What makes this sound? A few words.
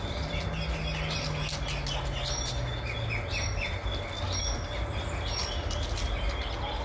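goose pecking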